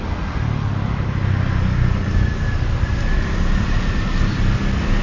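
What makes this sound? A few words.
street ambience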